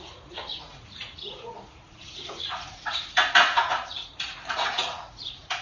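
Spoons clinking and scraping against soup bowls during a meal, in scattered short clicks, with a louder spell about three and a half seconds in.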